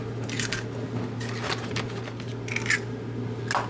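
Eggs being cracked into a stainless steel stand-mixer bowl: several soft crackles of breaking and pulled-apart shell, then a sharp click near the end. A steady low hum runs underneath.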